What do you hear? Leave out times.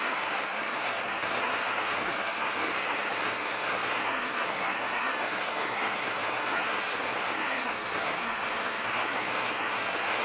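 Heavy rain falling steadily on trees and foliage.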